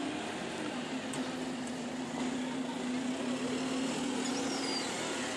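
Single-deck bus pulling away and driving past, its engine giving a steady, even drone.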